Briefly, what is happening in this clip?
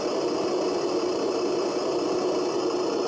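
Homemade RC tractor running.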